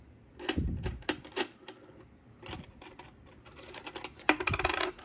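Silver Canadian dollar coins clicking and clinking against each other and the wooden tabletop as they are stacked by hand into piles of ten. Quick runs of light metallic clicks come about a second in and again near the end, with only a few scattered clicks between.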